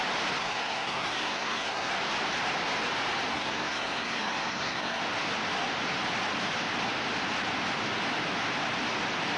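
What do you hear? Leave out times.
Rows of textile mill machinery running together: a loud, steady, even din with no break or rhythm.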